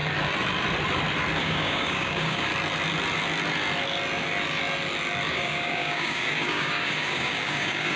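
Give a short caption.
Electric pet grooming clipper running with a steady buzz as it shaves through a dog's matted coat.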